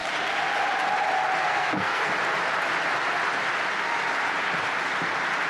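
An audience applauding in a boomy hall, swelling at the start and then steady. There is a single knock about two seconds in.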